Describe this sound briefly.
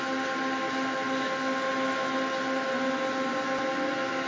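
A loud, steady machine hum: one low note with a regular pulse and a row of higher overtones above it, running without a break.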